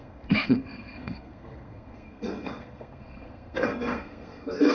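A loud cough about half a second in, then a few short voice-like sounds, the last and loudest near the end.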